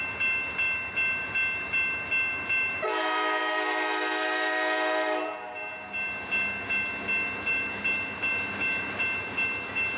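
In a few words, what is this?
train horn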